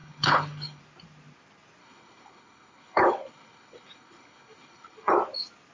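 Three sharp knocks a couple of seconds apart. The last is a steel-tip dart thudding into a bristle dartboard.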